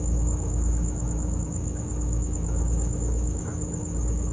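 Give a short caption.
Crickets calling steadily in a high, unbroken chorus, over a low rumble.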